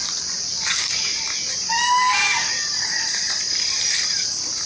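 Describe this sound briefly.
Chickens calling in a farmyard.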